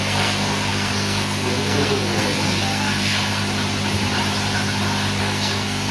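Steady low mechanical hum, with a faint short rising-and-falling whine about two seconds in.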